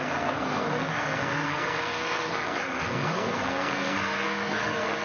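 Several banger racing cars' engines revving hard, one climbing steeply in pitch about three seconds in. Tyres squeal as one car spins its wheels, shoving against another.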